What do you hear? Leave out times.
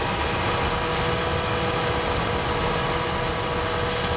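Sport motorcycle engine running hard at speed under heavy wind rush on the microphone. The engine note climbs, holds steady for a long stretch.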